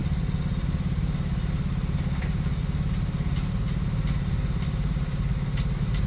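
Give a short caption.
Large diesel engine of a heavy-haulage abnormal-load rig running steadily at low revs as the multi-axle trailer creeps forward, with a few faint clicks and clatter.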